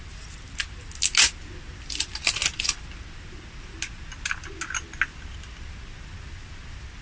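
Sharp clicks and short crackles of a small plastic cosmetics pot and its wrapping being picked at and opened by hand. The loudest click comes about one and a half seconds in, then a quick cluster, then scattered lighter ticks.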